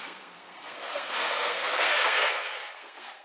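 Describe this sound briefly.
Folding wire dog crate being collapsed: its wire panels rattle and clank against each other as they fold flat, in repeated bursts of metallic clattering.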